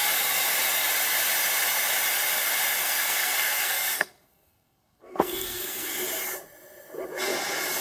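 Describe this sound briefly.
Pressurised gas hissing steadily through an amateur ethanol and gaseous-oxygen rocket engine's injector and nozzle without lighting, so it gives no thrust.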